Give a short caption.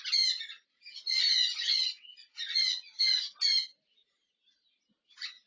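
Sun conures screeching.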